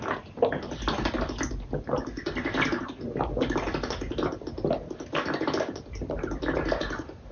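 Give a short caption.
A person chugging water from a plastic water bottle.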